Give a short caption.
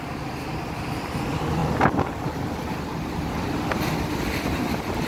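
Gale-force wind buffeting the microphone in uneven gusts.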